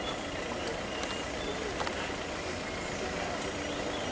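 A few faint crackles and clicks from a crumpled plastic water bottle being handled by a bonnet macaque, over steady outdoor background noise.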